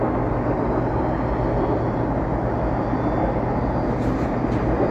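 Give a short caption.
Empty Norfolk Southern intermodal freight train running past at speed: the cars rolling on the rails make a steady, unbroken noise.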